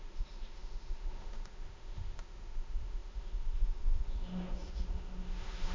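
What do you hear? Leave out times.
A flying insect buzzing close to the microphone.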